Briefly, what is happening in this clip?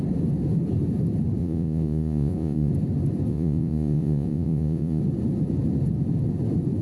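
Cabin noise inside a jet airliner in flight: the engines and the airflow over the fuselage make a steady low drone that doesn't change.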